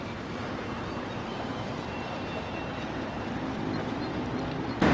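Passenger ferry's engine running steadily as the boat approaches across the water, growing slowly louder. About five seconds in it cuts abruptly to a much louder noise.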